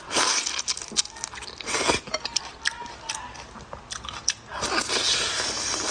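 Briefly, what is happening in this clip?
Close-up eating sounds of whole shell-on shrimp being bitten and chewed, with many sharp crackling crunches as the shells break.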